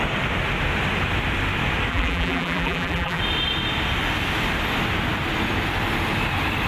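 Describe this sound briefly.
Busy road traffic: trucks, cars and motorcycles passing in a steady, loud wash of engine and tyre noise.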